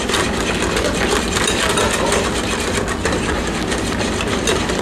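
Wire balloon whisk beating a thick egg, sugar and starch pastry-cream base in a glass bowl, the wires clicking quickly and irregularly against the glass. This is the stage where hot milk is whisked in to temper the eggs.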